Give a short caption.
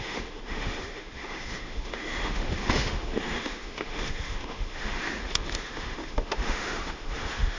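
Mountain bike being ridden over a rough trail, heard through an action camera's microphone: wind rumble on the mic with tyre and frame noise and occasional sharp clicks.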